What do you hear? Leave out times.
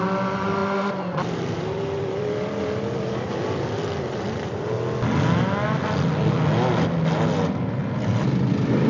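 Demolition derby cars' engines revving up and down over a loud, continuous din of motors.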